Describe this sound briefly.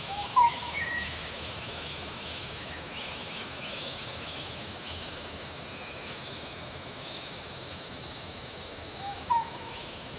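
Steady high-pitched insect drone.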